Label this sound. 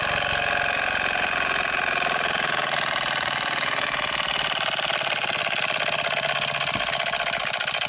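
toy steam engine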